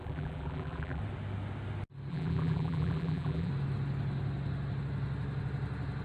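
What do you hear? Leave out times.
Steady low drone of a diesel railcar's engine and running gear, heard inside the passenger car.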